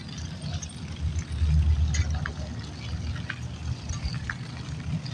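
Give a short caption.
Bicycle rolling along a paved street, with an uneven low wind rumble on the microphone and many scattered light ticks and clicks.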